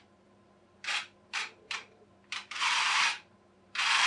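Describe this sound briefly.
Clockwork motor of a toy boat being wound by hand: irregular clicks of the winding ratchet in short runs.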